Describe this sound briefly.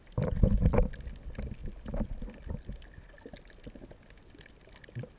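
Muffled underwater sloshing and rumbling, picked up by a camera held underwater by a swimmer in fins, with irregular low thuds.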